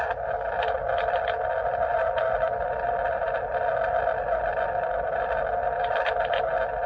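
Receiver audio from a Xiegu X6100 shortwave transceiver on 20 m CW: a steady band-noise hiss confined to the narrow CW filter, with brief crackles of static.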